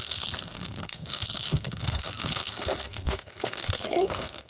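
Clear plastic wrapping around a MoYu magnetic Skewb crinkling and tearing as it is unwrapped by hand, an irregular crackle with a sharp knock about three seconds in.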